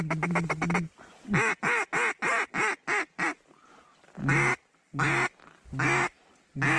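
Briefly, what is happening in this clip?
Goose calls blown close by at an incoming flock of Canada geese.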